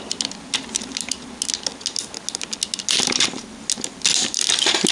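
Scattered light clicks and rattles of hard plastic as a limb of a Transformers Combiner Wars Defensor figure is worked onto the Hotspot torso, its small peg being pressed into the socket. The clicks grow louder and closer together about three seconds in and again past four seconds.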